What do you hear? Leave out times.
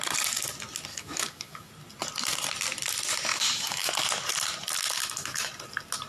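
Crimped plastic blind-bag sachets being handled and torn open: crinkling and tearing crackles in three spells, with short quiet gaps between them.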